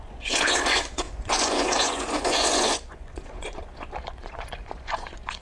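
Wide starch noodles coated in chili-oil sauce being slurped into the mouth: a short slurp, then a longer one of about a second and a half. After that come wet chewing and mouth clicks.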